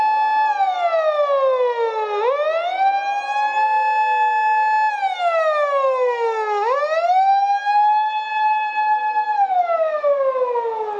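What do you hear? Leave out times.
Emergency vehicle siren wailing in slow cycles.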